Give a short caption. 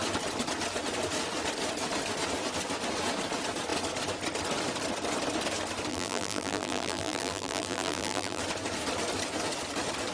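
Front-loading washing machine spinning its drum at high speed while violently unbalanced, the cabinet shaking itself apart: a loud, continuous clatter of rapid knocks and rattling metal panels that never lets up.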